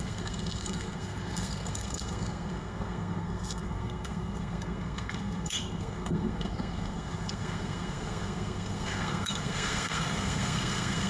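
A lime being crushed in a hand-held metal lime squeezer over a glass bowl: soft squishing and dripping of juice, with scattered small ticks and two sharp clicks, about five and nine seconds in.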